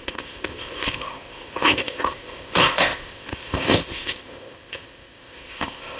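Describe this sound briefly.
Plastic DVD cases being handled: irregular clicks, taps and rustling, with a few sharp snaps.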